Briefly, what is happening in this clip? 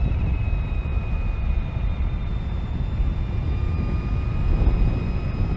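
Energica Eva Ribelle RS electric motorcycle riding along.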